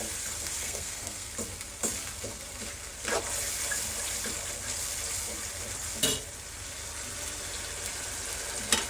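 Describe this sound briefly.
Vegetables in a thick sauce sizzling in an aluminium kadhai while a metal spatula stirs them, with a few sharp knocks and scrapes of the spatula against the pan.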